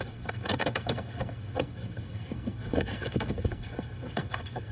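Scattered small plastic clicks and taps as the heater box's flap lever on a VW Jetta MK6 is handled and pushed back into place, over a faint steady low hum.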